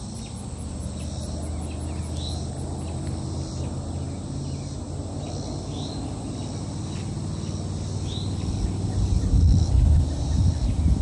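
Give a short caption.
Steady high-pitched insect trilling in a summer outdoor chorus.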